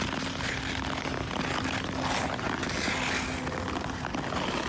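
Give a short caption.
Ice skate blades scraping and crunching over rough natural lake ice, with scattered crackles and clicks as the strides go on.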